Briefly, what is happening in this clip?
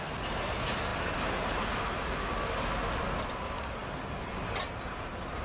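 Steady city street traffic noise.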